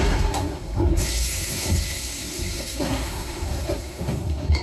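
Keifuku Mobo 2001 tram standing at a stop: a couple of clunks, then a hiss of released compressed air lasting about three seconds. A low, pulsing rumble from the car's equipment builds near the end.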